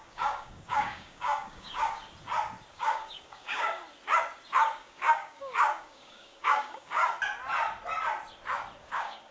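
A dog barking over and over, about two barks a second, with a few short whines in between; the barking stops near the end.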